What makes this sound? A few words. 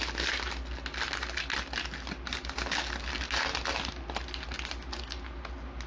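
plastic wrapper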